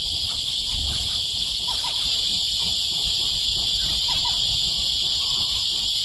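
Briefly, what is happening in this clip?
A steady, high-pitched insect chorus of the cricket kind, unbroken throughout.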